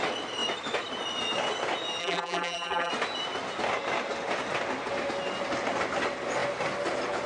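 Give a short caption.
Electric multiple-unit suburban train passing close by, wheels clicking over rail joints with high, shifting squeals from the wheels.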